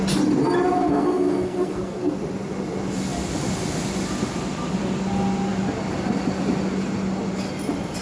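Vande Bharat Express electric trainset rolling slowly past, a steady hum over wheel-and-rail noise, with faint wheel squeal in the first second or so and a brief high hiss about three seconds in.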